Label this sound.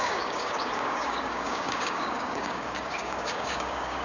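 tennis ball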